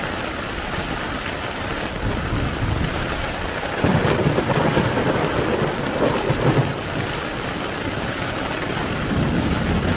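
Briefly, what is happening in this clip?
Heavy rain falling on a tent, an even hiss, with several low rumbles of thunder rising and fading.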